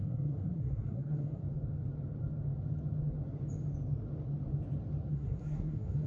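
Otis SkyRise traction elevator car travelling up through the floors at speed, heard from inside the cab as a steady low rumble.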